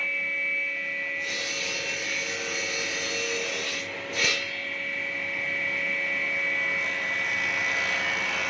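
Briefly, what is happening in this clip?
Combination woodworking machine's jointer running with a steady whine while a long wooden plank is fed over its cutterhead, the planing noise swelling in stretches as the knives shave the board.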